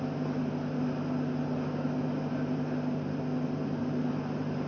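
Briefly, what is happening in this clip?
Steady low hum with a faint even hiss: room tone, with no distinct events.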